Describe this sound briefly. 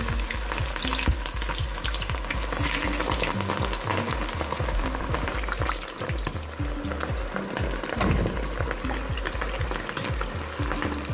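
Batter-coated chicken drumsticks deep-frying in hot oil in a stainless steel pot. The oil sizzles steadily with a constant fine crackle.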